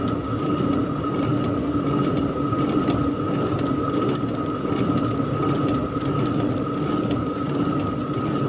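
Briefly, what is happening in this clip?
Millstones grinding grain: a steady gritty grinding with a constant hum and dense fine crackling, beginning abruptly.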